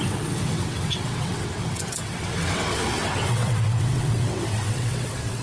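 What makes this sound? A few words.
car engine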